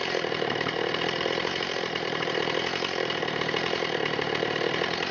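Stihl MS 210 two-stroke chainsaw running steadily and continuously, with no break in the engine note.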